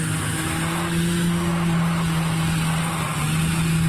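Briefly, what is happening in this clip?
Six-wheeled amphibious ATV's engine running under throttle as it manoeuvres around cones on dirt.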